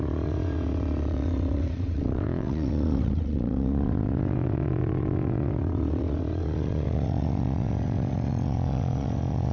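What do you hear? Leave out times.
Kawasaki KFX 700 quad's V-twin engine revving hard under throttle while drifting on snow, its pitch rising and falling again and again.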